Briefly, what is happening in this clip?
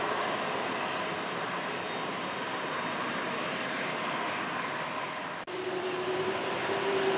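Airbus A310 jet engines running, first at a taxiing whine. After a sudden cut they spool up to take-off thrust with a rising whine.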